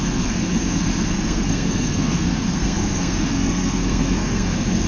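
Helicopter on the ground just after landing, its turbine engine and rotor running steadily: a constant high whine over an unbroken low rush.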